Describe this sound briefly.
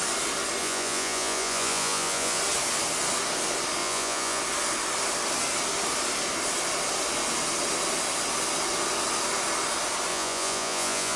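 Gas welding torch flame hissing steadily as it heats a cracked bell to brazing temperature for silver soldering.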